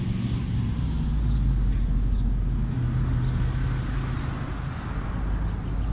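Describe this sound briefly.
Steady low hum of a distant engine, with outdoor background noise.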